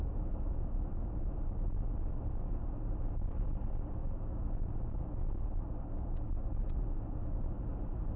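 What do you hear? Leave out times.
Steady, loud low rumble of road and engine noise inside a car cruising at highway speed, as picked up by a dashcam. A few faint ticks sound over it.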